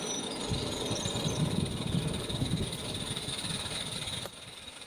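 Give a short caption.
Voices of people talking in the background over the running of a small live-steam garden railway locomotive on 32 mm gauge track.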